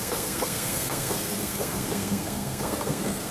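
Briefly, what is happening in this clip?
Steam locomotive 34027 'Taw Valley' hissing steadily from escaping steam.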